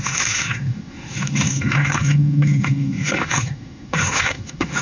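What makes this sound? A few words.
rustling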